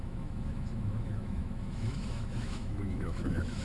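Steady low rumble of road and engine noise heard inside the cabin of a 2012 Mercedes-Benz C250 as it drives slowly, with faint voices near the end.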